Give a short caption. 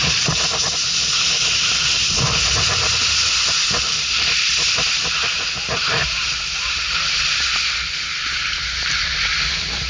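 Skis hissing and scraping over packed snow, a steady noise that swells and eases over the run, with wind rumbling on the microphone and a few sharp clicks along the way.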